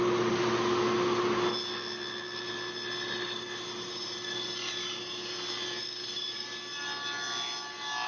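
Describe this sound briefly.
Table saw fitted with a dado blade cutting pine boards.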